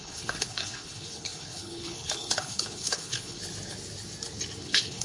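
Plastic spoon stirring sugar into egg white in a plastic bowl: faint, irregular clicks and scrapes of the spoon against the bowl.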